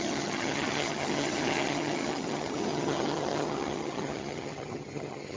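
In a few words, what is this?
ocean waves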